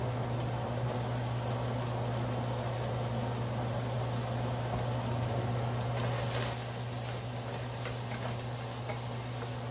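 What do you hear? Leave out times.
Steady sizzling of food sautéing in a stainless steel pot on an electric stove, over a constant low hum.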